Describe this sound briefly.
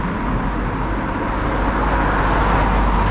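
Road traffic.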